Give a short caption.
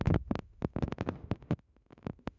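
Irregular sharp clicks, knocks and scuffing thumps of a person moving about with a handheld phone: handling noise and steps.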